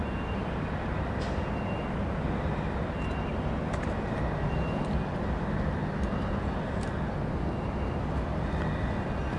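Steady rumble of a train rolling by, with a few sharp clicks scattered through it.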